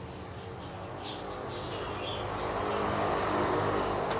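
A motor vehicle passing outside, its engine sound growing louder to a peak about three and a half seconds in and then fading, with a few light taps over it.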